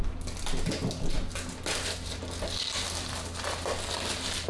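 Plastic packaging crinkling and rustling while a small cardboard-sleeved airbrush case is handled, with a few light knocks from the box.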